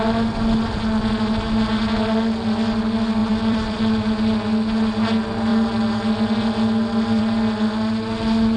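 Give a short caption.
DJI F450 Flamewheel quadcopter's electric motors and propellers whining steadily in flight, heard from on board.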